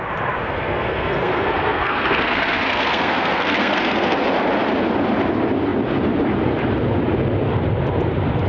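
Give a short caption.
Jet noise from the Red Arrows' formation of BAE Hawk trainer jets flying over.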